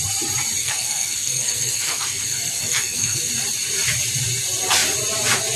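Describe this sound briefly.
Curry of tripe and vegetables cooking in an aluminium karai with a steady hiss, while a metal spatula knocks and scrapes against the pan and the aluminium lid clinks as it is set on and handled.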